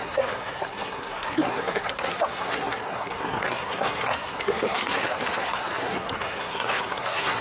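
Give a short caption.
Choppy seawater lapping and slapping against a fishing kayak's hull in irregular splashes, with wind on the microphone.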